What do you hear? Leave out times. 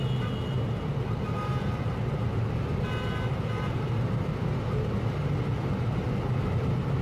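Busy city street traffic: a steady rumble of cars and trucks.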